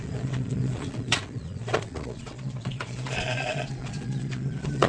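A sheep bleats once, briefly, about three seconds in, over a steady low hum, with a few sharp clicks.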